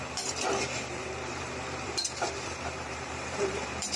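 Spoon stirring fried gatte (gram-flour dumplings) through thick masala in a metal pan, with about half a dozen short scrapes and clinks against the pan over a steady sizzle from the cooking masala.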